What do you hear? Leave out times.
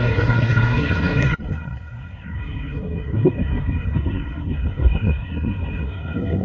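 Metra diesel locomotive horn sounding a steady multi-note chord over the engine's low rumble as the train approaches.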